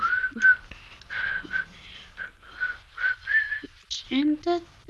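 A person whistling a short, broken tune of quick notes at a steady pitch. About four seconds in, a few wordless voiced notes with sliding pitch follow.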